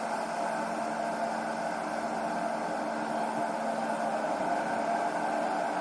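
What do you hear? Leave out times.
Loud, steady drone of machinery and ventilation on a ferry's enclosed steel vehicle deck.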